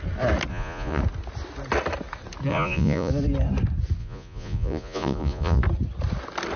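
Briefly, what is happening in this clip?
Irregular knocks, clicks and scraping from hands working in a dirt hole around a metal hydrant pipe.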